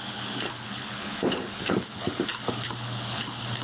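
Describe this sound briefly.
Opened Samsung 80 GB IDE hard drive running with its cover off: the spinning platter gives a steady hum and hiss, and the read/write head arm clicks irregularly as it swings.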